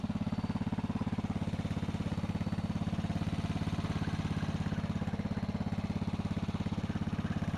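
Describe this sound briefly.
Lawn mower engine on a homemade go-kart, just started and running steadily and loudly, with a higher clatter that comes and goes.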